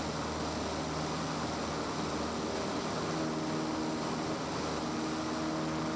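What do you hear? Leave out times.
Single-engine light aircraft's piston engine and propeller running steadily at takeoff power through the takeoff roll and climb-out, heard from inside the cockpit.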